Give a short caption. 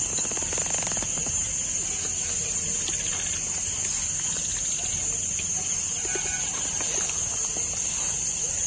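Steady high-pitched chirring of a night-time cricket chorus, over a low rumble and a few faint clicks.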